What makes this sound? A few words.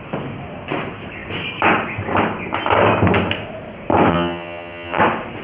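knock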